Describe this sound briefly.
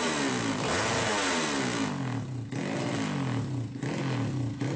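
Yamaha Jupiter Z single-cylinder four-stroke engine, bored up to 200cc, idling loud and steady.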